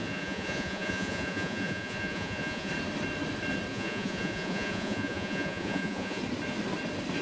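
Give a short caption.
Freight train of covered hoppers and tank cars rolling past at speed: a continuous rumble and rattle of wheels and cars on the rails, with a steady high whine running above it.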